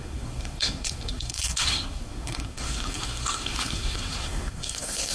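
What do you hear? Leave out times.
A run of sharp clicks and taps on the soda can.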